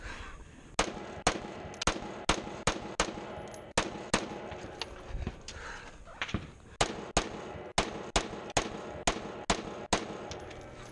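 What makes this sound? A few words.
rifle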